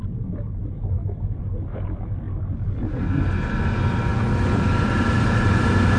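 Steady low engine rumble that grows louder and brighter about halfway through, with a steady whine above it.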